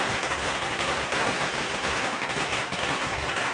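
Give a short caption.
A 100,000-shot string of Chinese firecrackers going off: a loud, unbroken, rapid crackle of bangs with no pause.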